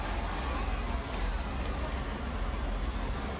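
Steady low rumble of passing vehicle engines, with crowd voices mixed in.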